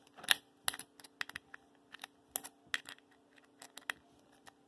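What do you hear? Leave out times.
Small screwdriver unscrewing the screws from a 3x3 speedcube's plastic core: irregular small sharp clicks.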